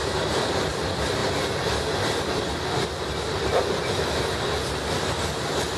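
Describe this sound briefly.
Covered hopper cars of a passing freight train rolling by: a steady noise of steel wheels on rail, with occasional faint clicks and a faint, steady high tone.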